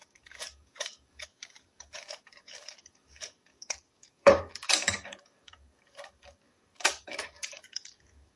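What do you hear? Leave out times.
Small plastic clicks, taps and rattles from a toy train tanker wagon being taken apart by hand with a small screwdriver. The clicks are scattered.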